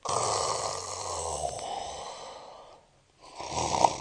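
A man snoring: one long snore with a low rattle under it, then a second, shorter snore about three seconds in.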